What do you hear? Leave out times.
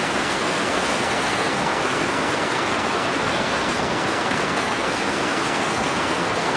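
Steady rush of wind on the microphone of a camera mounted on a moving motorcycle, with no clear engine note standing out.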